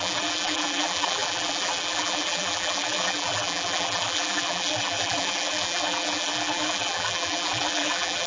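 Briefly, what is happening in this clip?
Two spindles of a 1325 double-spindle CNC router running together while their V-bits engrave a sheet. The sound is a steady, even hiss with one constant tone held throughout.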